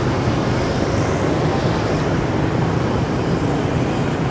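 Steady street traffic noise, with engines running at an even level and no single vehicle standing out.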